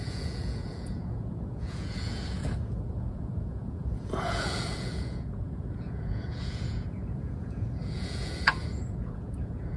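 A person breathing audibly close to the microphone, about one breath every two seconds, over a steady low rumble. A single sharp click comes near the end.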